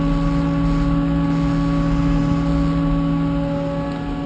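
Steady electrical hum of a Haas CNC milling machine standing with its spindle stopped: a few constant tones over a low background, easing slightly near the end.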